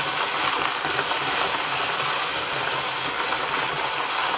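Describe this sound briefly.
Tyco Doctor Dreadful Ice Scream Machine being hand-cranked: its plastic crank and gears turn the chilled drum through the chocolate mix in the tray while the mix freezes onto the drum. The sound is a continuous, even swishing whir with no distinct clicks.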